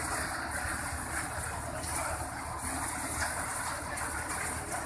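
Tractor-driven groundnut thresher running steadily while threshing groundnut plants, its machinery and the tractor's engine making one even mechanical noise.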